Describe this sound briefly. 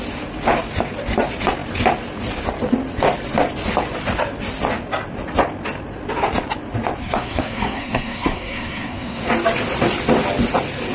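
Kitchen knife dicing an onion on a cutting board.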